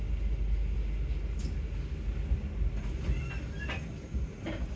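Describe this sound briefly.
Stagecoach London bus 13067 on the move, heard from inside the saloon.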